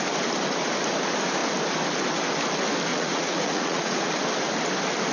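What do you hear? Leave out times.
Shallow, rocky mountain creek rushing over stones close to the microphone: a steady, even hiss of flowing water.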